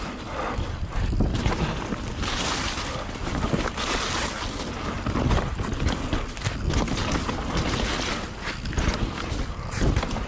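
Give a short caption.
Mountain bike rolling fast down a wet dirt trail: tyres running over dirt with frequent knocks and rattles from the bike over bumps, and wind buffeting the microphone.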